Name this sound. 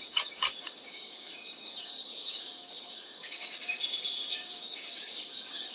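birds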